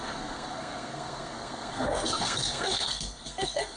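Dogs play-wrestling: a run of short whines and yips mixed with scuffling, beginning about halfway through after a quiet start.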